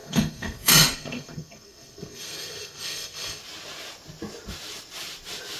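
A single sharp clatter of a hard object at a bathroom sink about a second in, then the faint rustle of a towel being rubbed over a wet face and hair.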